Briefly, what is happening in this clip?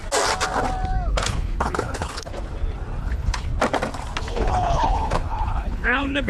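Skateboard wheels rolling on concrete, with several sharp clacks and knocks of boards hitting the ground.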